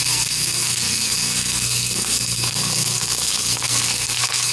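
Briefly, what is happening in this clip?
Eggplant slices sizzling as they pan-fry in hot oil in a nonstick frying pan.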